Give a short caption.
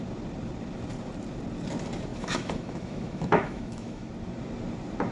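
A knife slicing a grilled steak on a metal sheet tray: several short clicks and taps of the blade on the tray.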